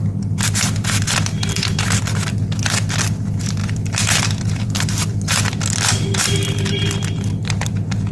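Plastic 3x3 Rubik's cube being turned by hand during a solve: quick, irregular clicks and clacks of the layers twisting, over a steady low hum.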